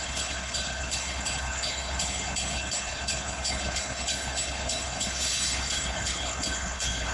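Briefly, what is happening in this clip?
Freight train's diesel locomotives running at a distance, a steady low hum, while a grade-crossing bell rings on in an even, fast rhythm.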